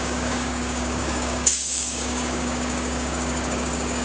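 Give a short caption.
Steady low engine hum with a deep rumble, as from a motor vehicle running in place.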